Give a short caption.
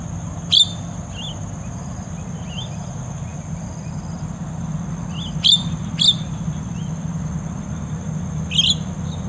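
Jalak (starlings) calling.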